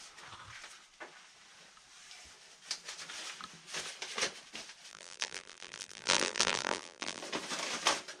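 A folded sheet of paper rustling and crackling as gloved hands handle and unfold it, busiest and loudest in the second half.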